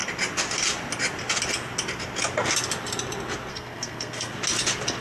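Hand vegetable peeler scraping the skin off a raw potato in short, quick, repeated strokes, faint.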